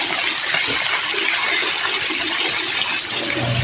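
Pork pieces shallow-frying in hot oil in a metal pan on high heat, a steady sizzle.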